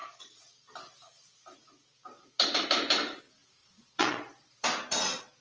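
A spoon stirring and knocking in a metal pot of rice and lentils being dry-toasted, with light, irregular knocks. From about halfway, three much louder clattering bangs follow.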